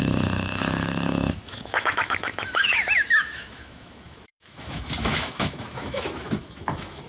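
English bulldog snoring in its sleep: one long, loud, rasping snore at the start, followed by quieter snuffles and a brief high squeak. After a short break, scattered soft knocks and scuffs follow.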